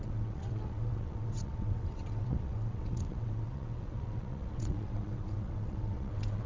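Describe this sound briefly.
Steady low engine hum, as of an engine idling.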